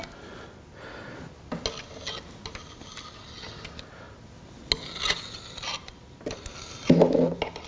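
Light clicks and metal taps from a brass oil can and the cast-iron slide of a lathe taper attachment as oil is put on the slide's ways, with a duller knock near the end.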